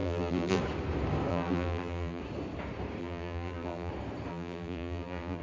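Escalator running, a steady mechanical rumble and rattle from its moving steps, with one sharp click about half a second in.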